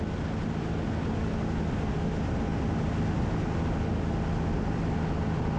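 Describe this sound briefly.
Motorboat engine running steadily at trolling speed, with an even rush of wind and water over it.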